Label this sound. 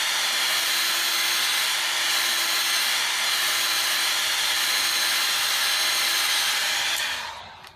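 hot-air blower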